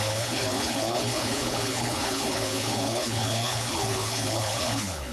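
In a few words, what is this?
chainsaw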